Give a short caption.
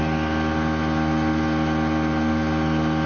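25-horsepower outboard motor running steadily at constant throttle while the boat cruises, its pitch unchanging, with the rush of the wake mixed in.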